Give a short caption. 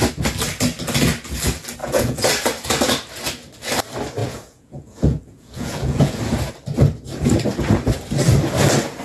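Large sheets of packing paper crinkling and rustling as they are pulled from a cardboard moving box, in irregular bursts with a few short pauses.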